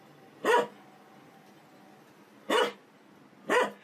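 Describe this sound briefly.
A large shepherd-type dog barking repeatedly at the turning drum of a front-loading washing machine: about twenty sharp single barks, some in quick runs of two or three.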